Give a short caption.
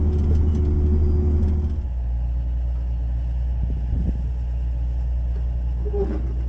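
Big Bud tractor's diesel engine running steadily under planting load, heard as a loud, steady low drone with a humming tone inside the cab.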